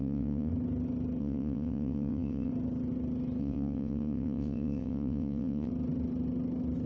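Bus engine idling at a high idle speed, a steady, unchanging drone heard from inside the bus.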